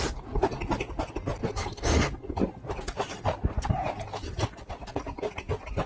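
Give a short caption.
A person slurping ramen noodles close to the microphone.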